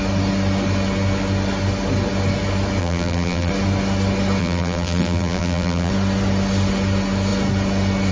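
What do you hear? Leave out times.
Steady hum of barn machinery.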